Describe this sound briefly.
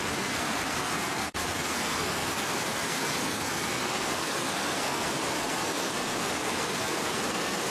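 Swollen, muddy floodwater rushing fast through a river channel in a steady, loud wash of noise, after heavy rain has raised the river.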